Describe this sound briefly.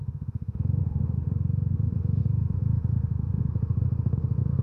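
Motorcycle engine running with road and wind noise, picked up by an action camera's built-in microphone while riding.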